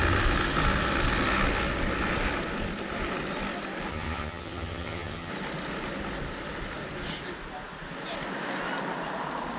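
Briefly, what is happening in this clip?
Steady rumbling hum of a suspended skateboard obstacle rolling along a steel cable, with a heavy low surge just as it sets off and two more low surges later on.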